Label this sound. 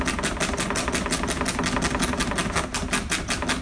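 ratchet wrench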